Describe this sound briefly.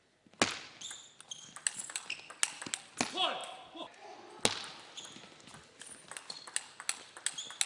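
Table tennis rallies.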